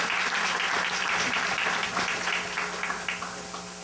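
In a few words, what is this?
applause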